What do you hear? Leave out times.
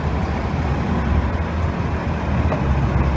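Steady low rumble of street traffic.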